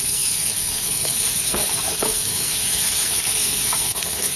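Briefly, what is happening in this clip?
Gola kababs and sliced onions sizzling on a hot iron sizzler plate: a steady hiss with a few light clicks and taps.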